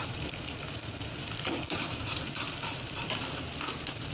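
Tempering for a tadka: mustard seeds and chopped curry leaves sizzling in hot oil, with scattered pops and clicks, while a metal spoon stirs and scrapes against the metal pan. One sharper click stands out about one and a half seconds in.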